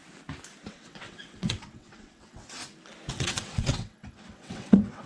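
Cardboard box flaps being handled and pulled open, rustling and scraping in irregular bursts, with a sharper knock about four and a half seconds in.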